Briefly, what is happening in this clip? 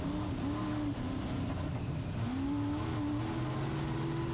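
Dirt-track stock car's engine running hard, heard from inside the cockpit. Its pitch rises and falls as the car accelerates on the straights and lifts for the turns.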